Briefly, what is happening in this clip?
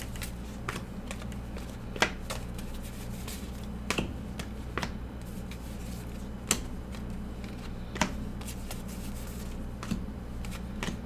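A stack of 2024 Bowman baseball cards being flipped through by hand, one card at a time.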